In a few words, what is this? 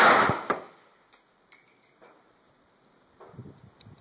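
rifle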